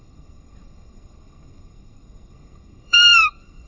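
A single short, loud, high piping note from a roe deer call (lure) about three seconds in, arching slightly and dropping at its end. It imitates a roe doe's piping call, the way a roe buck is drawn in during a calling hunt.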